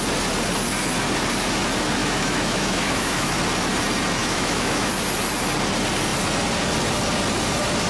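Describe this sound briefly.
Commercial stainless-steel nut chopping machine running while chopping nuts: a steady, even noise over a low electric-motor hum.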